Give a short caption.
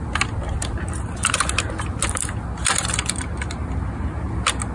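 First Gear model garbage truck's small plastic and die-cast parts clicking and clattering as they are worked by hand.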